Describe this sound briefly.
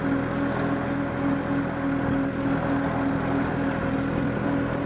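Massey Ferguson 240 tractor's three-cylinder Perkins diesel running steadily while pulling a disc plough through the soil.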